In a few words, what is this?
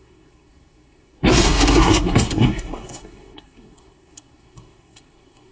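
car crash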